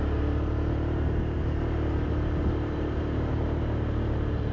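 Motor scooter engine running steadily at an even cruising speed, with a constant low drone under road and wind noise.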